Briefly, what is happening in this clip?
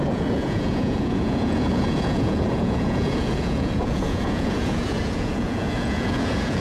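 Freight train of covered hoppers and tank cars rolling steadily past close by: a continuous rumble and clatter of steel wheels on the rails, with faint high-pitched wheel squeal coming and going.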